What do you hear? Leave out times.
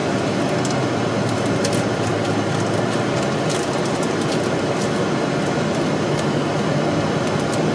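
Steady road and tyre noise with engine hum, heard from inside a car's cabin cruising at highway speed, with occasional faint clicks.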